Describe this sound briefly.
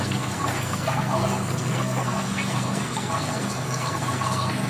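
Steady low hum and a faint high whine in the room.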